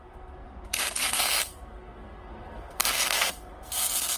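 Stick (arc) welder crackling on steel tube in three short bursts about half a second each, as the electrode strikes and holds an arc, over a steady low hum.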